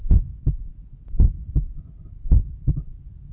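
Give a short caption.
A human heartbeat picked up by a device pressed against the bare chest.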